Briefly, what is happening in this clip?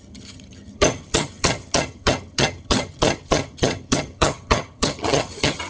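Metal meat tenderizer mallet pounding pork cutlets flat through plastic wrap on a wooden board.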